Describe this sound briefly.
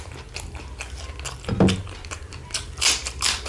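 Close-up eating sounds: wet chewing and lip-smacking of mouthfuls of rice and mutton curry, with the squelch of fingers mixing rice into the gravy. Many short wet clicks over a steady low hum.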